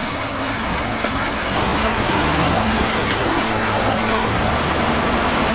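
Steady low rumble and hiss of outdoor background noise, a little fuller from about two seconds in, with a few faint clicks.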